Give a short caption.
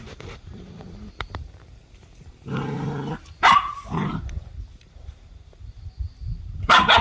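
Bắc Hà puppies play-fighting, yapping and growling.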